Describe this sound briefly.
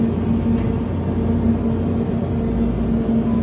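Steady machine hum of an open refrigerated display case: one strong low tone with fainter higher tones over a constant whir, and a few faint clicks.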